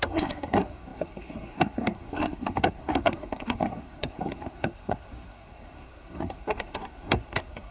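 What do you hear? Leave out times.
Irregular clicks, taps and rattles of a plastic phone mount being handled and fitted onto a dash-mount arm.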